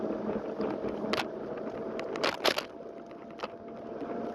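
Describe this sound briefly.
Lime electric scooter rolling along a street: a steady whine over wheel and road noise.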